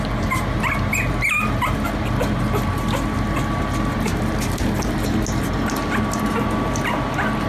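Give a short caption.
One-month-old Maltese puppy whimpering and yipping in quick bunches of short, high squeaks.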